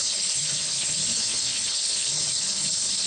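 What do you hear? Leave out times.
Tap water running in a steady stream into a sink, splashing onto a wet cat lying under the faucet.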